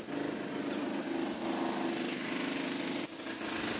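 A small motor running steadily with a low, fast-fluttering hum, dipping briefly about three seconds in.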